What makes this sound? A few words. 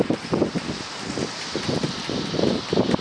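wind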